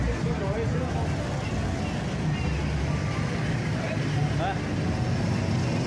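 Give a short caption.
Busy street traffic: motorcycle and car engines running and passing close by in a steady stream, with people's voices mixed in.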